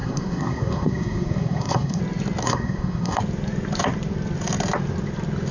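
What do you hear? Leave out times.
A knife chopping red onion on a wooden board.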